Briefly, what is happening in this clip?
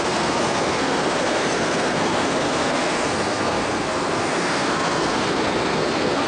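Steady rushing of water pouring through a dam.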